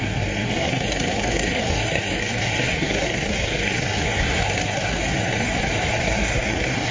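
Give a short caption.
Racing go-kart engine running hard, heard from onboard the kart amid other karts in close traffic, loud and continuous.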